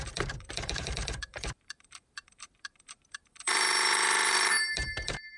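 Rapid typewriter-style key clacks for about two seconds and a few faint ticks, then an old telephone bell rings once for about a second and fades, followed by two clicks.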